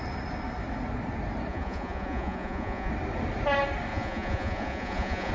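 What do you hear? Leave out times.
Class 47 diesel locomotive's Sulzer twelve-cylinder engine approaching, growing steadily louder as the train draws into the platform.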